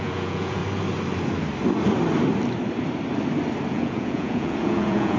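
Heavy diesel truck engine of a loaded bulk cement tanker running under load in soft mud, revving up and getting louder about one and a half seconds in. The tanker carries 56 tonnes against a 26-tonne rating.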